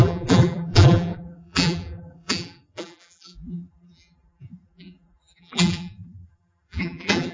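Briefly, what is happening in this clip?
Hammer tapping a pin punch and steel parts of an old cast-iron saw blade tooth setter during dismantling.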